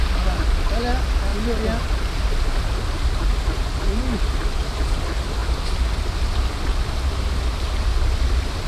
luxembourg, city park, fountains
Standing on a wooden bridge between two fountains. The sound of the water spraying and floating, nearby two old men feeding the ducks are talking, the ducks cackle two bicycles cross the wooden bridge.
international city scapes - topographic field recordings and social ambiences